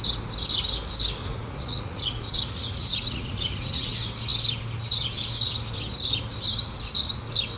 Saint-Martin-de-Nigelles, France - The sparrows farm
Just near a farm, sparrows shouting. Rural atmosphere, cars, tractors, planes.